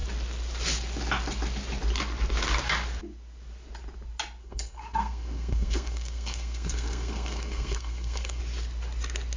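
Small objects being rummaged through and handled off-camera while a pacifier is fetched: scattered light clicks, knocks and rustles, with a quieter stretch a few seconds in.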